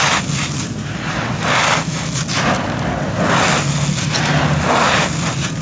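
Hands scooping and crumbling dry, dusty soil full of fine gravel: gritty, crunchy swishes repeating roughly every second and a half as clumps are lifted and break apart.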